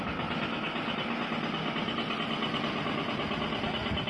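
Heavy diesel engine of quarry machinery running under load with a rapid, even pulsing.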